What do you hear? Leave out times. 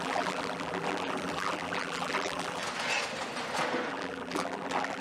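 Demolition excavators handling scrap steel: a continuous clatter and scraping of steel beams and roof sheeting as they are dragged, dropped and cut, with many sharp metal knocks. Under it runs the steady drone of the machines' diesel engines and hydraulics.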